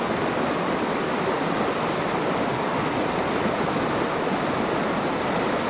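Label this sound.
river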